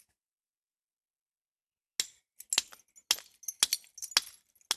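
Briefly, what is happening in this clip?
Flint knapping: an antler hammer striking and working the edge of a flint hand axe, giving sharp, glassy clicks and taps. They come in two spells.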